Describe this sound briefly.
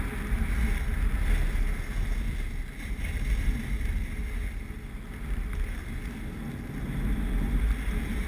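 Wind buffeting the microphone of a camera carried by a skier moving downhill, with the hiss of skis sliding and scraping over packed snow. The noise swells and eases unevenly as speed and turns change.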